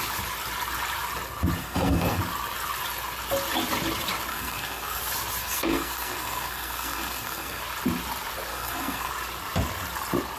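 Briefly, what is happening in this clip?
Tap water running into a stainless steel sink full of soapy water, with a few clunks of dishes.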